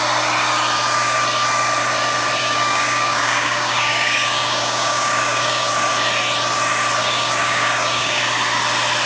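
Revlon handheld hair dryer running steadily, a continuous rush of air with a steady high whine from its motor, blowing out wet acrylic paint on a canvas. In the middle the hiss sweeps up and down as the dryer is moved about over the paint.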